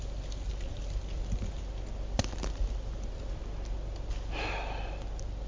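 A short sniff through the nose, lasting under a second, about four and a half seconds in, over a quiet background with two faint clicks a little before it.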